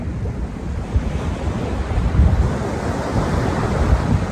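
Small surf breaking and washing up a sandy beach, with wind buffeting the microphone. The wash swells from about two seconds in.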